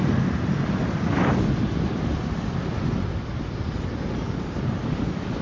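Wind rushing over a handlebar-mounted microphone on a Harley-Davidson coasting downhill with its engine off: a steady rushing noise with no engine running, and a short louder whoosh about one and a half seconds in.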